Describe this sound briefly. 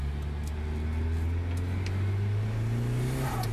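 Nissan Silvia S14's engine accelerating, heard from inside the cabin.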